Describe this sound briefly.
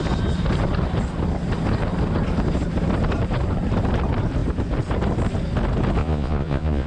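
Heavy wind buffeting on the microphone aboard a speedboat running at high speed, over a steady rushing din of the engines and the spray off the hull.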